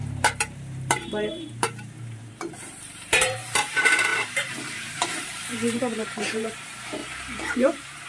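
A steel ladle stirring and scraping meat and vegetables around a hot kadai (wok) as they fry, with a steady sizzle and repeated sharp clanks of the ladle against the pan, most of them in the first half.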